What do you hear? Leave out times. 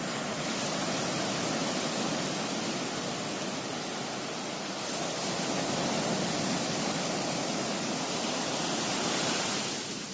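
Sea surf on a sandy beach.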